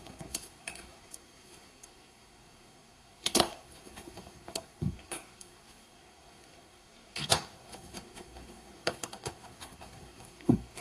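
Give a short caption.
Light, irregular clicks and taps of hands and a small screwdriver handling an opened smartphone's frame and internal parts. A handful of sharper clicks stand out, with quiet handling noise between them.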